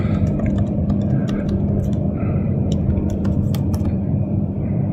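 Lenovo laptop keyboard keys tapped to step through a BIOS menu: faint, irregular clicks, over a steady low hum.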